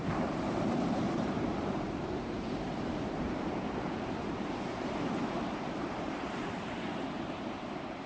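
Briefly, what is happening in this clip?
Ocean surf breaking and washing up the beach in rising and falling swells, with wind buffeting the microphone.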